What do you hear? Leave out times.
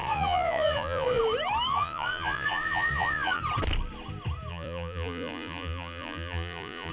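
Emergency vehicle sirens.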